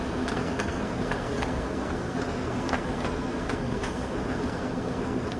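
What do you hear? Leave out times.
Model train layout humming steadily.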